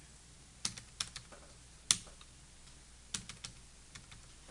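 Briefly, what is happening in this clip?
Computer keyboard typing: about a dozen irregular key clicks.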